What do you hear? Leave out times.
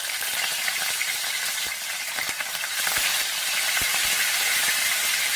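Fish pieces frying in hot oil in a pan.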